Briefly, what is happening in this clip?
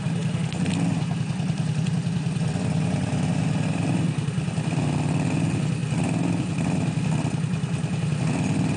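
Can-Am ATV engine running under load as it climbs a steep rocky slope.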